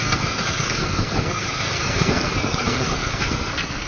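Wind buffeting the microphone on a moving motorcycle, a steady low rumble with the engine running underneath.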